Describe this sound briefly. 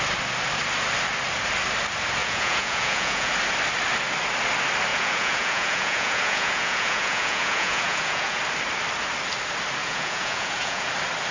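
Heavy tropical downpour.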